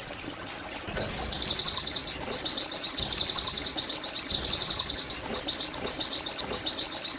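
White-eye (pleci) singing: a few high, sliding notes that fall in pitch, then a long, very fast run of high repeated notes with a couple of short breaks, stopping just before the end.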